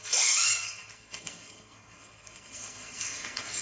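A hard strip scraping against the desk drawer as it is fitted: one sharp scrape about half a second long. Near the end, quieter rustling as the clear desk sheet is handled.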